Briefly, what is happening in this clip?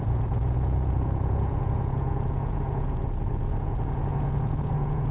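Semi truck's diesel engine and road noise droning steadily inside the cab at highway speed, picked up by a built-in microphone.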